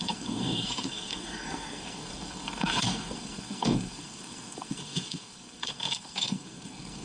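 Honda City's driver door shutting with a loud double thump about two and a half seconds in, then a softer knock and a few small clicks as someone settles into the driver's seat.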